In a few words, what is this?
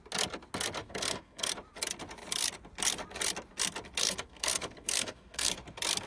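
ratchet wrench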